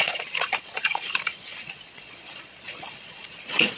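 Steady high-pitched drone of crickets or other insects, with small water splashes and drips in the first second and one short sharp knock near the end.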